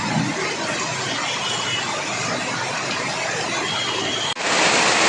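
Heavy rain falling on a city road, a steady hiss with passing traffic under it and a faint short high squeal twice. A little over four seconds in it cuts off abruptly and comes back as louder, closer rain.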